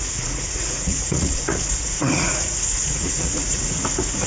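A small knife scraping across a block of dark chocolate on a wooden cutting board as it is pressed hard and pulled to shave curls. A few sharp scrapes and knocks fall in the first half, over a steady high hiss.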